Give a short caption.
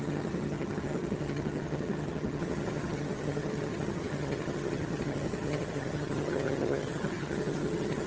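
Steady rumble of a passenger train coach running at speed, heard from inside the car: wheels on rails and car-body noise.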